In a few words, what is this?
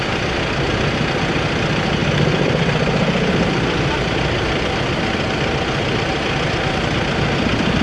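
fire truck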